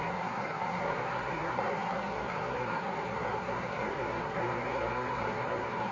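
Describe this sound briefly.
High-pressure drain jetter running steadily while its hose is worked through a grease-clogged drain line.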